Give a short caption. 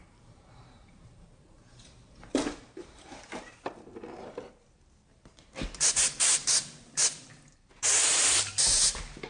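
Aerosol spray can hissing in bursts: a quick run of short sprays.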